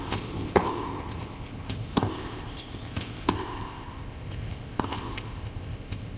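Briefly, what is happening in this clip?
Tennis rally.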